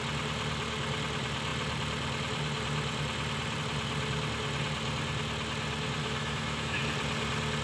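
Honda City i-DSI four-cylinder engine, with two spark plugs per cylinder, idling steadily with all its ignition coils connected. The owner traces its misfire to dead spark plugs on cylinders 3 and 4.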